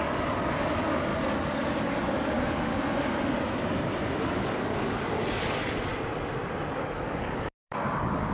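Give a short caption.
Jet airliners passing low on final approach.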